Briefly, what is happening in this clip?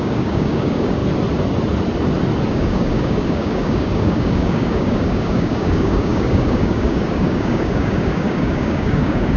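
Whitewater rapid rushing steadily, a deep continuous roar of water, with some wind buffeting the microphone.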